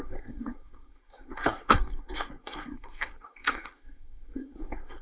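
Pokémon trading cards handled and flipped through by hand: a run of irregular light clicks and snaps as the cards slide and tap against each other.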